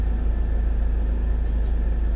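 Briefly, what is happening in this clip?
Steady low rumble inside a car's cabin as it idles and creeps in heavy traffic.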